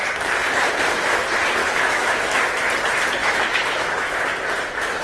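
Seminar audience applauding at the end of a talk, many hands clapping steadily and fading a little toward the end.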